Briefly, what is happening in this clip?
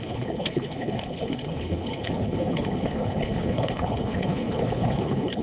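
Muffled underwater noise heard through a GoPro's waterproof housing on a scuba dive: a steady low rush of water with faint ticks and no clear tones.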